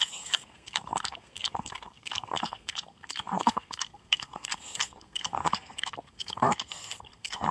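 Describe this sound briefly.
A dog eating soft, wet food from a plastic bowl.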